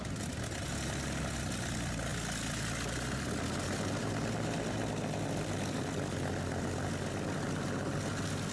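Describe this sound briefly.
Rolls-Royce Griffon V12 engine of a Supermarine Spitfire FR Mk.XVIIIe catching on start-up and running with its five-bladed propeller turning.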